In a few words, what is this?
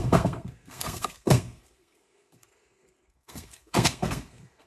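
firewood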